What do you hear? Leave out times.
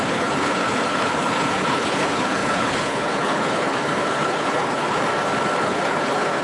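High-speed passenger ferry running at speed: a loud, steady drone of engines and rushing water from the wake and spray, with a thin steady high whine throughout.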